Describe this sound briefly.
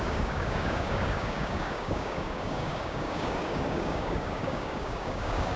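Wind rumbling on the microphone over the steady wash of sea waves.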